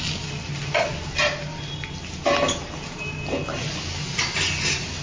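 A metal ladle clinking against a metal rice-cooker bowl several times as the fried tempering is stirred into the rice and water, over a steady low hum.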